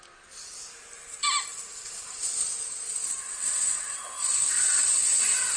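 Nature-video soundtrack played through the small speaker of a THL W8 phone, thin and without bass. A short bird call of a few quick rising notes comes about one and a half seconds in. Then a rushing outdoor background noise builds and grows louder towards the end.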